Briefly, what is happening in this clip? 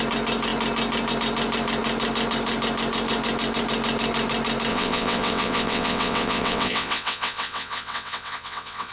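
Märklin toy donkey engine running on compressed air, giving rapid, even exhaust beats over a steady hum.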